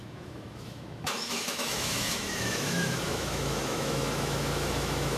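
A 2000 Chevrolet Cavalier's engine cranks and starts about a second in, then settles into a steady idle.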